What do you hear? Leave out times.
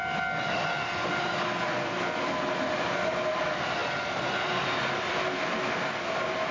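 A level-crossing warning bell ringing steadily with a regular pulse while a JR 205 series electric commuter train approaches.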